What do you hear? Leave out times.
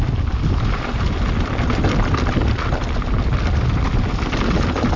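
Mountain bike riding down a dirt trail: steady wind buffeting on the camera's microphone over tyre rumble and rattle.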